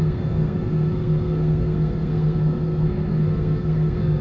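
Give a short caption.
Airbus A319 cabin noise while taxiing: the jet engines run at low thrust with a steady drone and a constant low hum, some thin tones above it, and no rise in power.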